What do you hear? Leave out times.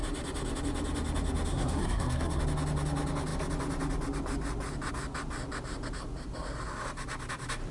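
Faber-Castell Polychromos coloured pencil scratching on paper in quick, short strokes, pausing briefly a few times.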